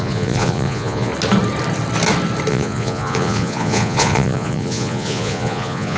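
Chicken simmering in a thin sauce in an aluminium frying pan, the liquid bubbling softly, with a few sharp clicks through the first four seconds.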